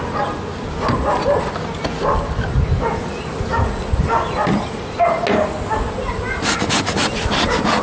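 Wooden hive frames and hive parts being handled, with scattered light knocks and scrapes of wood, one sharp knock about halfway through, and a quick run of rustling clicks near the end.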